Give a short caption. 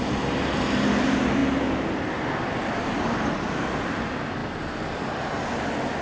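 Road traffic.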